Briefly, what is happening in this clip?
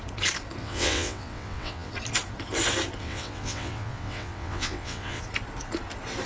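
Close-miked eating of spicy rice noodles.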